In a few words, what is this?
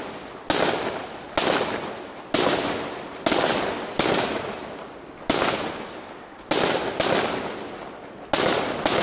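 fireworks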